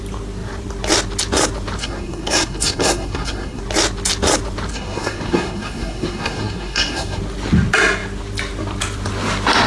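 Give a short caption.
Crunching and chewing of food in the mouth, close to the microphone.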